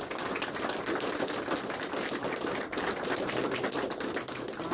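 A small group of people applauding: many hands clapping in a dense, steady patter.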